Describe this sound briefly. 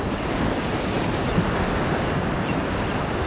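Sea surf washing and breaking against shoreline rocks, a steady rushing wash, with wind buffeting the microphone.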